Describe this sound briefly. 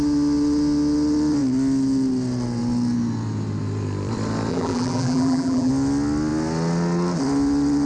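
Onboard sound of a CW 140 pit bike's single-cylinder engine ridden flat out on track, its pitch climbing hard and dropping sharply again and again as it is revved through the gears and eased off into corners.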